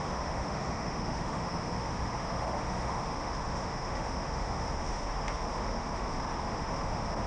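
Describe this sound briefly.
Steady high insect chorus from the waterside vegetation, over a low rumble of wind on the microphone.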